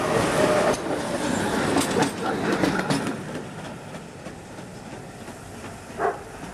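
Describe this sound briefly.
Tatra T4D tram passing on the rails.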